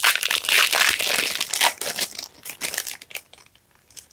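Panini Prizm football card pack wrapper crinkling and cards being handled as a pack is opened. The crinkling is dense for about the first two seconds, then thins to a few scattered rustles.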